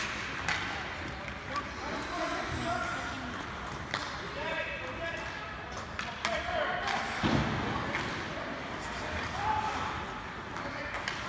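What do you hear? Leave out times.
Ice hockey game sounds in a rink: voices calling and shouting at intervals over a steady din, with sharp clacks of sticks and puck and occasional thuds against the boards.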